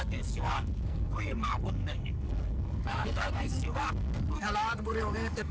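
Men talking over a steady low rumble of a car's engine and road noise, heard inside the cabin. The rumble changes character near the end, about four and a half seconds in.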